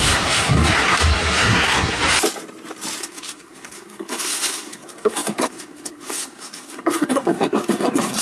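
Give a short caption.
A large sheet of thin bamboo paper rustling and crackling in short, scattered bursts of handling noise as it is lifted, swung over a wooden lattice window frame and smoothed flat.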